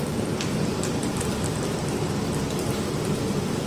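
Steady low background noise, with a few faint short ticks.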